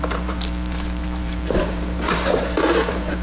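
Handling noise of paper and plastic: short rustles and light taps as a printed manual and a CD in a plastic sleeve are handled and put down, with the loudest rustles about two and two and a half seconds in. A steady low hum runs underneath.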